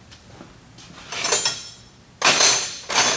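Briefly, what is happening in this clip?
Metal hand tools clanking and rattling as someone rummages through them for a wrench.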